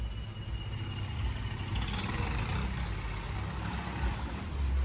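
Tractor diesel engines running as a John Deere tractor drives slowly past, with a second tractor following close behind.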